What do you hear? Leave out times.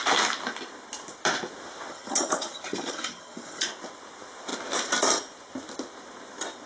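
Hands handling and setting down the plastic parts of a liquid CPU cooler kit (fans, cables, mounting brackets): irregular clicks, clacks and brief rustles.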